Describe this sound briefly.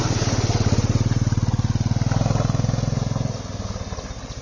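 Motorcycle engine running as the bike rides through a shallow stream.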